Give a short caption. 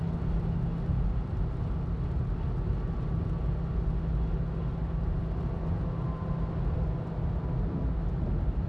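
Steady low road and engine rumble heard from inside a car cabin cruising on the highway at about 80 mph.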